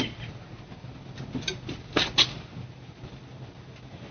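Light clicks and taps, then two sharp knocks about two seconds in, from handling the plywood hull of a small dinghy, over a faint steady low hum.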